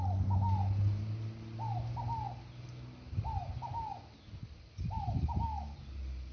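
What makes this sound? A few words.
dove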